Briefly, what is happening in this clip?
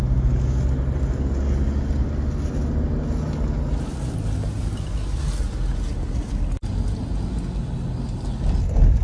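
Road noise inside a moving car: a steady low hum of engine and tyres.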